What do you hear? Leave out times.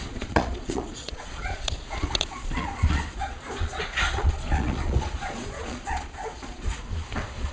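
Cavalier King Charles Spaniel puppies playing: irregular scuffling, bumps and knocks as they push a plastic ball around a hard floor, with short puppy vocalisations mixed in.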